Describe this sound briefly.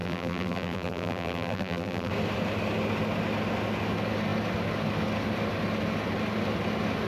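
A steady low mechanical hum over a constant hiss, unchanging throughout.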